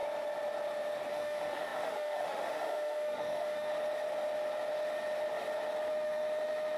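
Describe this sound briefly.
Brush TM2141C traction motors of a Class 321 electric multiple unit whining under power, heard from inside the carriage over the rail running noise.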